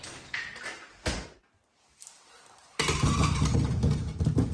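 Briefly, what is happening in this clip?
Rustling with scattered sharp clicks while oranges are picked from the tree with a long-handled fruit picker.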